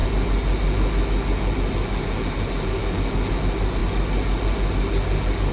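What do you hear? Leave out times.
Steady room tone: an even hiss with a low hum underneath, with nothing else happening.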